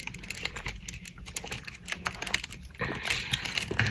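Fingers tapping on and handling a cardboard Lindt chocolate box: a faint run of light, quick clicks like typing, busier near the end.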